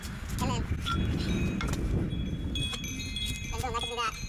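Wind chime ringing: several clear metal tones start one after another from about halfway through and hang on, overlapping. A low rumble fills the first half.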